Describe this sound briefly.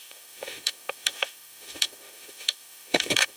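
Crunches and sharp, irregular knocks of deep snow being dug away, with hard breathing close to the microphone.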